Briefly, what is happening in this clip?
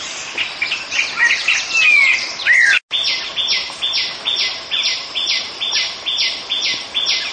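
Forest birds calling.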